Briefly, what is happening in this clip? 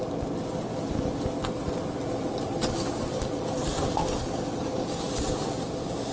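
Marinated pork ribs sizzling on a charcoal grill grate, with a few light clicks of metal tongs.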